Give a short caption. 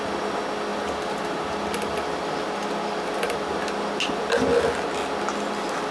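Steady hiss with scattered light clicks and taps from handling a 3-inch PVC pipe, a can of PVC cement with its dauber, and a PVC end cap.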